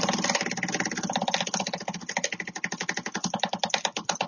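Prize wheel spinning: its pointer ticks rapidly against the pegs, and the ticks gradually slow as the wheel loses speed.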